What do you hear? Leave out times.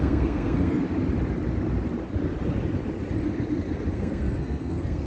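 City street traffic: a steady rumble of motor vehicles running by.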